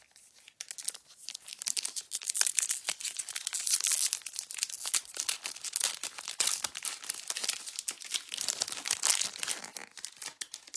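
Foil wrapper of a Magic: The Gathering Kaldheim set booster pack being torn open and crinkled by hand: a dense, continuous crackling that starts about half a second in and eases off near the end.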